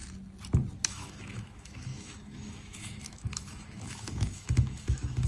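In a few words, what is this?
ice cream scoop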